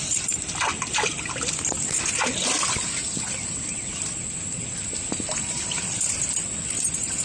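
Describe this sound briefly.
Iron chain clinking and water splashing and trickling as the chain is lowered into and worked around in a small pond hole, in irregular small bursts.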